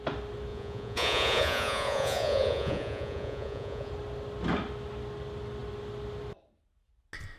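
Miter saw cutting a piece of pine: a sudden loud cut about a second in, then the blade's whine falling steadily as it winds down. A steady machine hum runs underneath and stops abruptly near the end.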